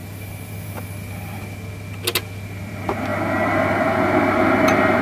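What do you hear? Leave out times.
Bench test equipment running.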